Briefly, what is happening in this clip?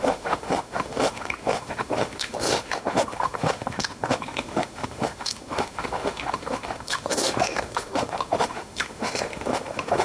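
Close-miked eating of stir-fried pepper japchae and steamed flower buns.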